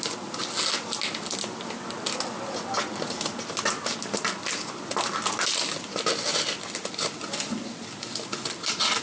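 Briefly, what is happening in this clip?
Plastic wrapper label being peeled by hand off a Sprite soda bottle: irregular crinkling and tearing crackles as the film pulls away.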